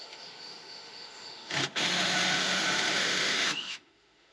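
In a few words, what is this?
motor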